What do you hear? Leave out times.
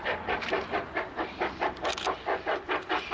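South African Railways steam locomotive working hard.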